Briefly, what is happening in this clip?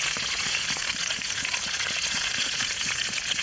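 Pieces of meat deep-frying in hot oil in a steel wok, sizzling steadily.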